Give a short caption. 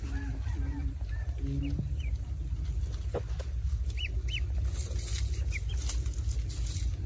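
Pekin ducklings peeping.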